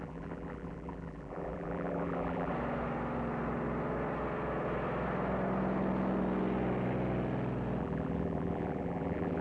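Propeller aircraft engines running at high power. They cut in suddenly about one and a half seconds in, with several engine tones that shift in pitch.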